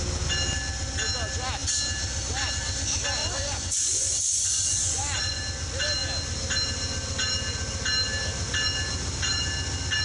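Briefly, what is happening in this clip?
Amtrak GE Genesis P42DC diesel locomotive and its passenger train arriving and rolling past at close range, with a steady deep engine rumble.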